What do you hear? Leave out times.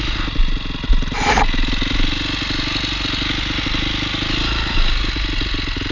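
Enduro dirt bike engine running as the bike is ridden, its pitch rising and falling several times with the throttle.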